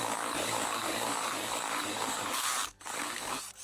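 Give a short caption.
Cordless drill stirring a batch of groundbait (corn-based feed wetted with water), its motor whining steadily over the churning of the mix.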